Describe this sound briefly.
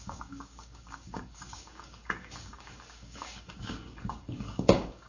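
Wooden spoon stirring thick maize-meal porridge (sadza) in a pot: faint scraping and soft knocks against the pot.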